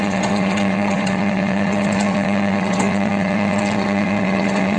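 Electric ice cream maker's motor running with a steady, even hum as it turns the churning paddle.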